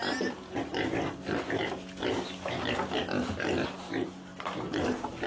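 A group of piglets grunting: many short, overlapping grunts in quick, irregular succession.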